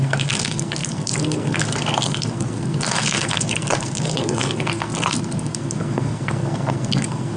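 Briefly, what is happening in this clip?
Close-miked chewing and slurping of sauce-coated fettuccine, with many quick wet mouth clicks and smacks.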